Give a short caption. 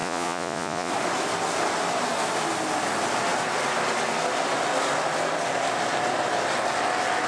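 Several dirt-track race car engines running together around the oval, their overlapping pitches rising and falling as the cars throttle on and off through the turns.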